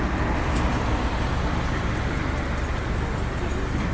Avenue du Temple, Lausanne, Suisse - ambiance extérieure
rumeur urbaine depuis fenêtre captée par couple Schoeps